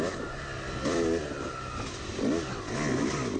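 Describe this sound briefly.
Yamaha YZ250 two-stroke single-cylinder dirt bike engine revving up and dropping off again and again as it is ridden along a rough trail, heard from on the bike.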